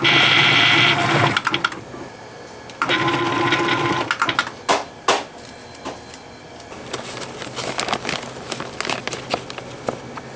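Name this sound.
machine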